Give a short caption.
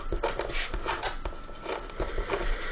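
White pen writing on a sheet of black paper: quick, irregular scratching and tapping strokes as letters are written.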